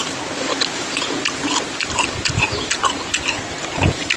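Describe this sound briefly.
A person chewing crisp guava: irregular short, crisp crunches close to the microphone.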